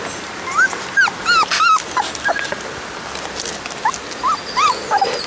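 A month-old Cane Corso puppy whimpering in short, high, rising-and-falling whines: a run of about six in the first two seconds, then about four more from about four seconds in.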